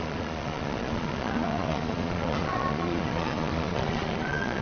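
Old-type passenger coaches (SuHaFu 42 type) rolling past at a station platform: a steady rumble of wheels on rail, with a few brief high squeals over it.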